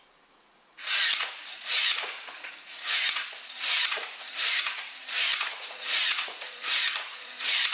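Battery-powered card launcher of the Bá Vương Xạ Thủ Hỏa Chiến Kỵ toy firing cards in rapid succession. There are about eleven whirring shots, roughly one every three-quarters of a second, each with sharp clicks.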